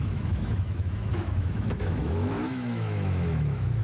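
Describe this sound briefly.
Kawasaki Vulcan 800 Classic's V-twin engine running as it is checked.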